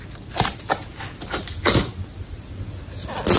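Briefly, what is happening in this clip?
Hands squeezing and stretching thick slime and pulling it out of a plastic tub: sticky crackling and tearing sounds.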